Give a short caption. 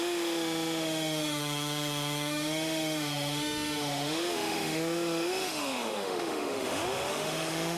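Two-stroke gas chainsaw running at high revs while bucking firewood rounds, its pitch wobbling as the chain loads in the cut.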